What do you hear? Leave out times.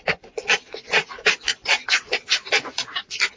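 Close-miked mouth sounds of eating a big mouthful of sauce-coated enoki mushrooms.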